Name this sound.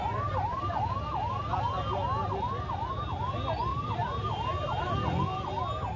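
siren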